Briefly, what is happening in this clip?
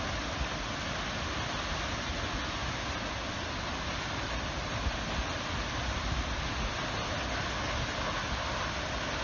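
Steady roar of a large waterfall in full flow: a constant rushing noise that holds even throughout.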